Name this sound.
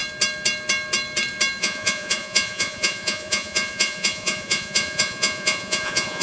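crossing bell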